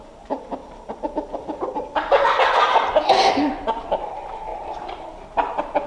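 Chickens clucking, with short irregular calls throughout and a louder, denser stretch of about a second and a half starting about two and a half seconds in.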